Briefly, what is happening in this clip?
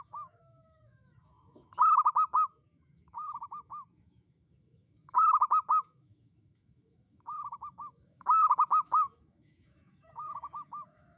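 Zebra dove (perkutut) cooing.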